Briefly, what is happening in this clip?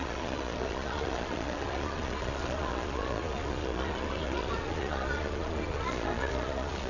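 Steady low engine rumble of a Range Rover SUV rolling slowly past close by, under indistinct chatter from the people around it.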